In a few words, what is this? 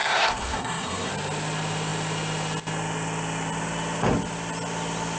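truck engine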